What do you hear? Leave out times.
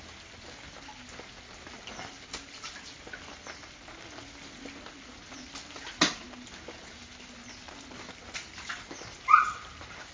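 Large fish splashing at the water surface as they strike at feed fish, in occasional sharp splashes.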